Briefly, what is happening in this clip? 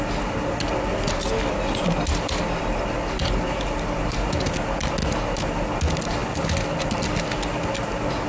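Computer keyboard typing: scattered, irregular key clicks over a faint steady hum.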